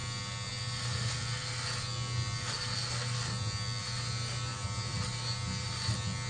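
Braun All-in-One Series 5 electric hair trimmer, fitted with a length guard, running with a steady buzz while it is passed through short hair on the head, with faint crackles as the blades cut.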